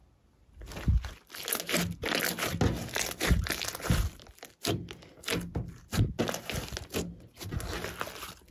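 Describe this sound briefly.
Hands squishing, pressing and stretching glossy slime mixed with clay and glitter, giving runs of wet, clicky crackles as air pockets in the slime give way.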